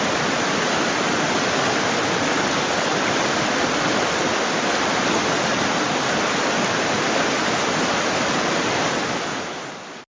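Shallow river rushing over rocks and gravel, a steady noise of flowing water that fades out about nine and a half seconds in and cuts to silence.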